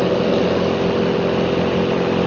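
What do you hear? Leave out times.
MQ-1 Predator drone's Rotax four-cylinder piston engine and pusher propeller running while it taxis.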